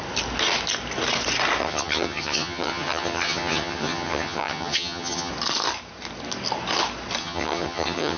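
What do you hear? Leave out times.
A person chewing and biting food close to the microphone: a steady run of small crisp clicks and crunches.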